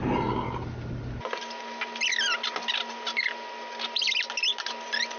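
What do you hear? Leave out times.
Liquid poured from a can over a raw turkey in a foil roasting pan, with a couple of sharp knocks of the can.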